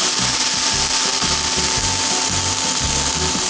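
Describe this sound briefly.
Food sizzling steadily in a hot frying pan.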